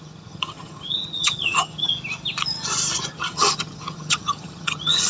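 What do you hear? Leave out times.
Close-up eating sounds: clicks, smacks and wet chewing, scattered irregularly.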